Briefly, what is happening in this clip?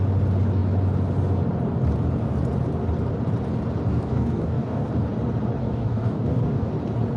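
Steady low rumble of a car's engine and tyres heard from inside the moving cabin.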